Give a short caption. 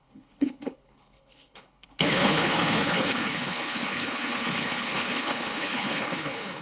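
A few clunks as the jar goes onto the countertop electric blender's base.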